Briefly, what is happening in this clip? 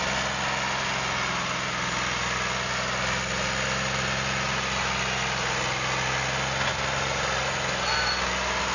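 Farm tractor's diesel engine running steadily as it pulls a heavily overloaded sugarcane trolley, working hard enough that the front wheels lift.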